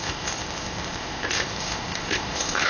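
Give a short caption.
Small paper pieces rustling and crinkling as they are handled.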